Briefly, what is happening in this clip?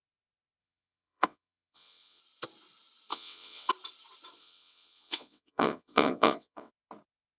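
Kitchen knife chopping vegetables on a wooden cutting board.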